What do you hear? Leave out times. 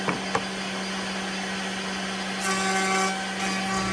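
A router table running steadily.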